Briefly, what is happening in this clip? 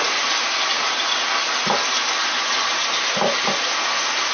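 Marinated rabbit pieces sizzling steadily as they brown in hot olive oil in a frying pan, with a few short knocks.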